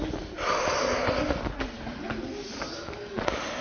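A person's breathing, with one long rushing exhale about half a second in, over a few faint clicks and taps.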